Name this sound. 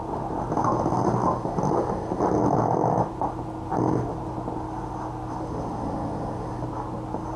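breathing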